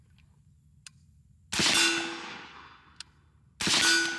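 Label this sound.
rifle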